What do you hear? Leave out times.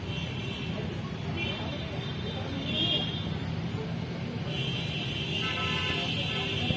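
Outdoor background with a steady low rumble and a series of short, high-pitched tones.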